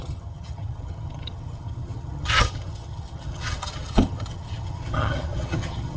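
Three short knocks and scrapes as a greased rubber sway-bar bushing and its bracket are worked into place on a car's front sway bar, over a steady low hum.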